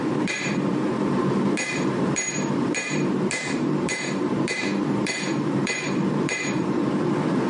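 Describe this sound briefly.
Hand hammer forging a hot 1095 steel knife blade on an anvil.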